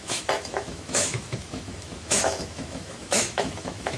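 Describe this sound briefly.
Scattered short clinks and rustles from a cat's small collar bell and the cardboard under it as the cat is stroked and moves its head, most of them in the first two-thirds.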